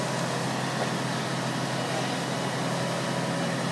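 Fire engine's engine running steadily at the scene as a low, even hum under a constant hiss, typical of a truck engine driving the water pump for the hoses.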